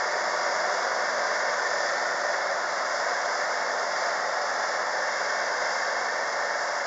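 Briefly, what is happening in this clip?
Kubota Lexia MR1000 diesel tractor working under load, its PTO driving a rotary tiller through crop stubble: a steady, even drone of engine and turning tiller with no change in pace.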